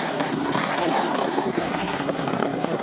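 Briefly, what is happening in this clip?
Off-road dirt bike engines revving up and down unevenly as the bikes are worked slowly over big rocks, with no let-up.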